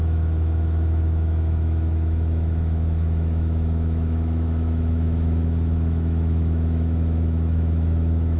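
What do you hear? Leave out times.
Cessna 172's piston engine and propeller droning steadily in cruise, heard from inside the cockpit.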